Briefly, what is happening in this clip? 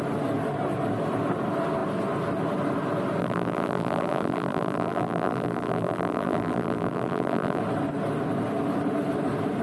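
Small tourist ride-on train running along its track, a steady drone with a few held tones heard from one of its open passenger cars.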